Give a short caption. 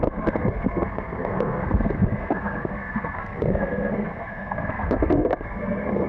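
Underwater sound from a camera held below the surface: a continuous muffled rumble of moving water against the housing, with gurgling and scattered clicks and knocks.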